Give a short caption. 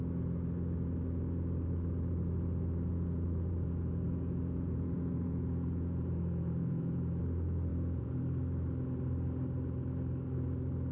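Socata TB-20 Trinidad's six-cylinder Lycoming engine and propeller at full takeoff power, heard from inside the cabin.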